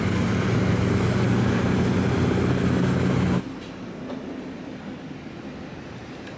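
River boat engine running loudly and steadily, with a low drone and water and wind hiss. It cuts off abruptly about three and a half seconds in, giving way to quieter street ambience with a few faint clicks.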